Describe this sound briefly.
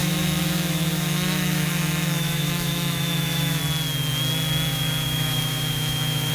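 FY690 hexacopter's six Sunnysky V3508 580Kv brushless motors and propellers, recorded from the camera on its frame.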